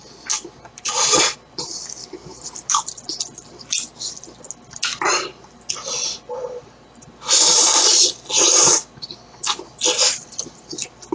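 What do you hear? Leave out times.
A man eating instant ramen noodles off chopsticks.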